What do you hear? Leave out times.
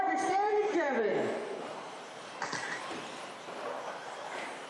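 High whine of an RC buggy's 17.5-turn brushless electric motor, wavering in pitch with the throttle.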